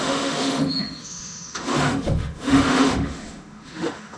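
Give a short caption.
Bandsaw wheel of a Woodland Mills HM130 MAX sawmill turned by hand, the new band blade rubbing through its guides.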